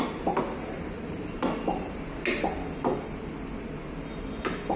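Stylus tapping on the glass of an interactive flat-panel touchscreen: about nine sharp taps, mostly in quick pairs, as it draws and selects tools.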